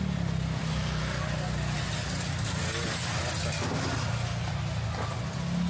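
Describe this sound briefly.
A motor vehicle engine running close by, steady and low.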